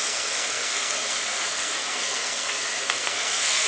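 Moong dal and spice paste sizzling in hot oil in a non-stick wok, a steady frying hiss. It gets a little louder near the end as a wooden spatula starts stirring the lentils in.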